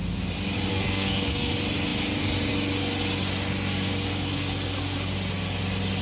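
Engine-driven construction machine at street works running steadily and loudly: a low motor hum under a strong hiss that drowns out other sound.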